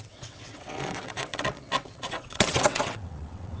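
Plastic tie-wrap strapping being cut with scissors and pulled off a cardboard box: a few sharp clicks and snips, then a louder scraping rustle about two and a half seconds in.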